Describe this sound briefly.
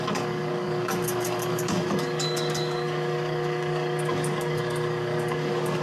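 Vintage black-and-white photobooth mechanism running.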